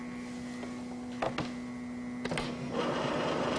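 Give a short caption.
Office photocopier running.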